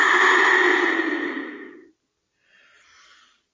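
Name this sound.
wind whistle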